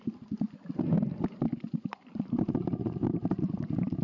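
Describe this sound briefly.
Muffled underwater rumbling and sloshing of water around a submerged phone camera while snorkelling.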